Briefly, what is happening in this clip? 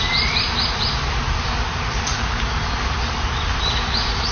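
Steady hiss of falling rain with birds chirping over it.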